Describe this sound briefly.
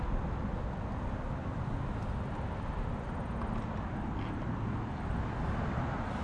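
Road traffic from cars passing on nearby roads, mixed with wind buffeting the microphone of a camera riding on a moving mountain bike. It is a steady rushing noise, heaviest in the low end.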